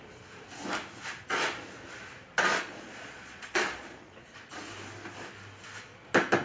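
Metal spoon stirring granular calcite and Corosex media in a plastic bucket: repeated gritty scrapes. A quick run of sharp clicks comes near the end.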